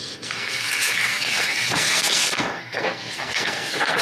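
Sheets of printed paper rustling and sliding as one page is swapped for the next, with a few sharp crinkles near the end.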